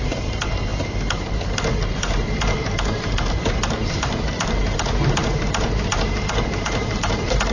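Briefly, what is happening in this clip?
Heavy-duty industrial shoe-stitching sewing machine running as it stitches a shoe part.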